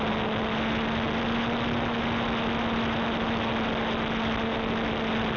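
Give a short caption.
Onboard sound of an RC aerobatic plane's Axi brushless electric motor turning a 10x5 propeller.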